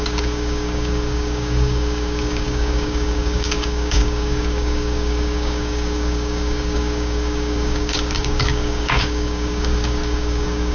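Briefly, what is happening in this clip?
Typing on a computer keyboard: irregular keystroke clicks with short pauses between bursts, over a steady low electrical hum.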